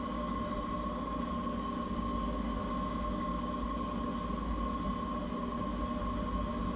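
Live-tool milling spindle on a Puma 2600SY II lathe whining at a steady high pitch as an end mill cuts Teflon, with a coolant-spray hiss underneath. The pitch holds level throughout.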